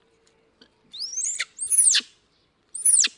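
Baby monkey giving three high-pitched squealing calls, each sweeping up and then dropping in pitch, the last two the loudest.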